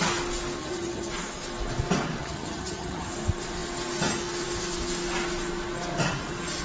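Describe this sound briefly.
Hydraulic scrap-metal briquetting press running, its hydraulic unit giving a steady hum with loud hissing bursts and scattered metallic knocks.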